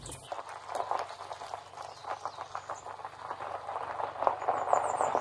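Gravel crunching and popping under the tyres of a Toyota Tacoma pickup crawling slowly down a gravel road, in an irregular stream of small crackles.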